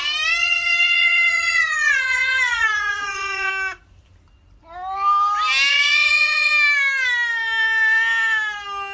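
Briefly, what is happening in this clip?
A domestic cat yowling.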